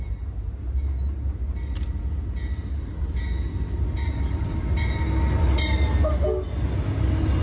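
An Amtrak GE P42 Genesis diesel locomotive and its bilevel Superliner passenger cars pass close by on the rails. There is a low engine drone and wheel rumble that grows louder as the locomotive draws level, about halfway through, then the cars roll past.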